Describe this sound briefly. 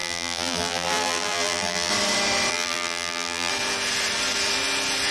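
Racing motorcycle engines at high revs. The pitch climbs through each gear and drops at each shift, again and again, with more than one bike's engine overlapping.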